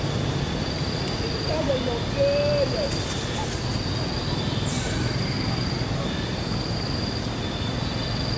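Insects droning steadily in a high pitch, swelling and fading in long pulses, with a short wavering whistle-like call about one and a half seconds in and a brief high chirp midway.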